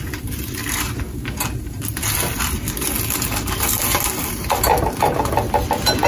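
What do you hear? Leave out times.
Bánh xèo crepe frying in hot oil in a pan after being flipped, a faint steady sizzle with fine crackling. The batter is crisp and nearly done.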